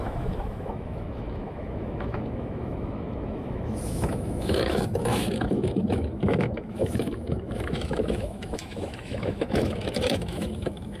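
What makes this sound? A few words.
boat gear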